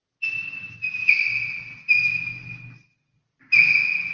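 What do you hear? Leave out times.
Chalk squeaking against a chalkboard as letters are written: five short, high-pitched squeals, each starting abruptly and fading, one per chalk stroke.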